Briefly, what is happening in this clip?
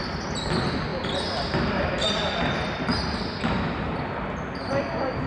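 Live basketball play on an indoor court.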